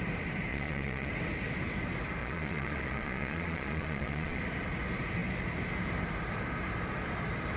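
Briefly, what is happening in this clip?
Steady road and engine noise heard inside a moving car's cabin: an even low rumble of tyres on asphalt that runs without a break.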